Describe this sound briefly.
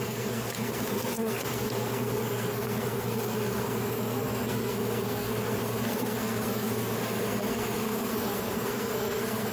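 Steady buzzing hum of a honeybee swarm close up, thousands of bees moving into a wooden nuc box as their new hive.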